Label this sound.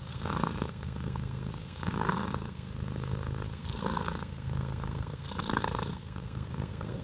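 cat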